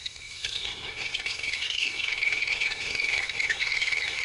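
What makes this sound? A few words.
electric motor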